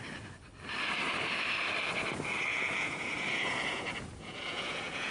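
Pen scratching across a writing surface in two long strokes, with a short break about four seconds in, as a line is traced around the outline of a square.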